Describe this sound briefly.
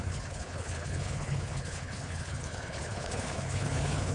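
Rock-crawler 4x4 buggy's engine idling and revving unevenly as it works slowly over boulders.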